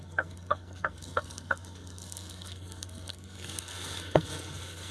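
Truck cab warning chime beeping rapidly, about three short beeps a second, stopping about two seconds in. A single sharp click follows a couple of seconds later, over a steady low hum.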